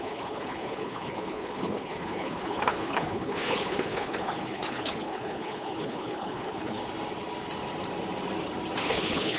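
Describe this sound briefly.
Canon imagePRESS C850 colour production copier running with a steady mechanical hum.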